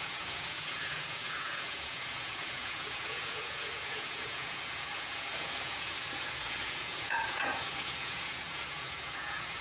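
Marinated fish frying in hot coconut oil in a pan: a steady sizzle that starts suddenly as the fish goes into the oil. Two short sharp clicks about seven and a half seconds in.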